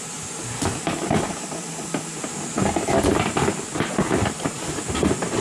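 Rummaging in a cardboard box: irregular rustling, knocks and clicks as parts and tubing are handled, growing busier about three seconds in.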